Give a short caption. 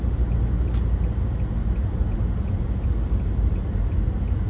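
Steady low rumble of a car in motion heard from inside the cabin: engine and tyre road noise.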